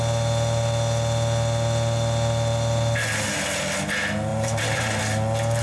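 Truxor DM 5000 with its hydraulically driven wood chipper running with a steady pitched hum. About three seconds in, the pitch sags and climbs back, with added hissing and crackling.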